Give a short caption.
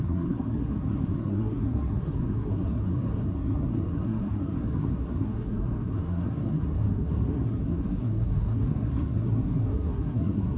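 Steady cabin rumble inside a Boeing 737-800 descending on approach: engine and airflow noise from the CFM56-7B engines at low power, with flaps extended, carrying a faint steady whine over the deep roar.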